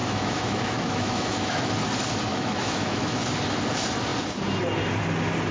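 Busy shop ambience: a steady roar of background noise with indistinct voices. There are a few soft rustles in the first part, and a low hum comes up about two-thirds of the way through.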